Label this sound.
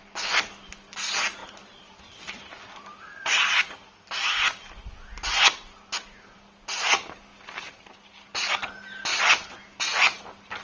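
paper cutting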